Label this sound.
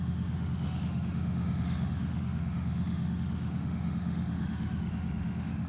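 aircraft engine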